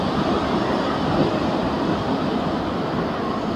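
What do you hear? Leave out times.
Tokyo Monorail 10000-series train running away down the tunnel from the underground platform just after departing.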